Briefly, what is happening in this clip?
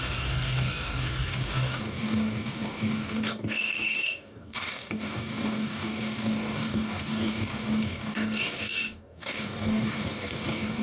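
Hard candy-coated chocolate buttons poured in several loud bursts, clattering against a plate and into the metal hopper of a hand-cranked meat grinder. Later the grinder is cranked, its screw crushing the candies with a quieter, steady rasping.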